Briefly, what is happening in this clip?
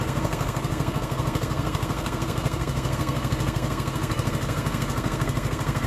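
Fishing boat's engine running steadily under way with a rapid, even chug.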